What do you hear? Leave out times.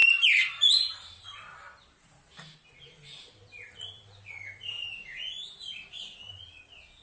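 Female oriental magpie-robin (kacer poci) singing a call to draw a male.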